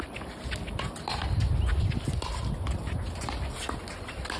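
Footsteps and scattered light taps on a tennis court, a few a second at uneven spacing, over a low rumble.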